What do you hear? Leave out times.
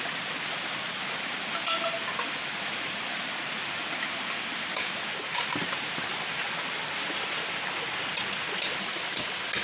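Repeated sharp knocks over a steady hiss.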